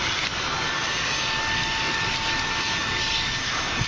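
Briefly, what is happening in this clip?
Ecolumix 19 kPa cordless stick vacuum running steadily with its brush attachment removed: a steady motor whine over airflow hiss.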